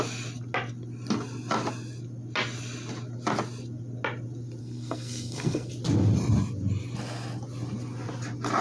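Small steel bolts and nuts clicking and clinking as they are picked out of a plastic tool case and set down on a wooden table, a dozen or so separate sharp clicks. A short low hum of a voice about six seconds in.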